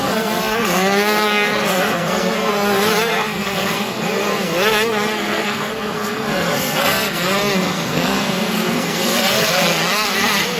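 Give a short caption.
85cc two-stroke motocross bike engines revving up and down continually, several engine notes overlapping and rising and falling through gear changes and throttle.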